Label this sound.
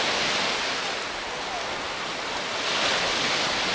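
lake waves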